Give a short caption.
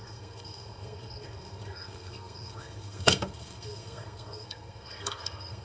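A feeder cricket chirping in short, evenly repeated high chirps, with three sharp knocks.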